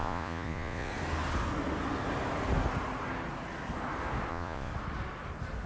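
Road traffic on a street: cars passing with a low rumble and tyre noise that swells twice.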